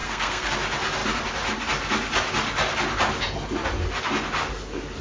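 Loofah scrubbing the wet, soapy legs of a Dogo Argentino in a shower: a quick run of rubbing strokes, somewhat quieter near the end.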